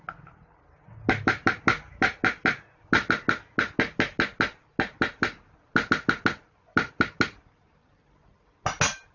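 A spoon knocking against the plastic bowl and blade shaft of a food chopper while scraping chicken meatball paste off them. The knocks come as a run of quick sharp taps in short bursts, about five or six a second, followed by a brief scrape near the end.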